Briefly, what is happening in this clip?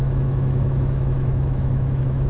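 Road-train prime mover's diesel engine running steadily on the move, a deep even drone with road noise, heard from inside the cab.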